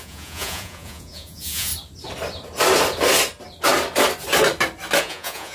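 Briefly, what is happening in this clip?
Steel dishes, plates and pots clattering against each other as they are handled in a wire dish rack.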